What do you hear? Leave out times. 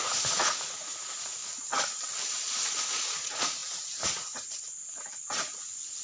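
Insects drone steadily at one high pitch, while a long-pole sickle (egrek) knocks and scrapes at an oil palm's crown in many short, sharp strikes, with a few longer bursts of rustling as it cuts at the fronds.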